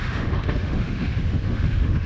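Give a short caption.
Wind rushing over a handlebar-mounted camera's microphone, with the rumble of a mountain bike's tyres and rattling of the bike over a rocky dirt trail on a fast descent.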